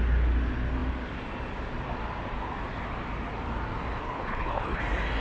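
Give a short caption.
Road traffic passing.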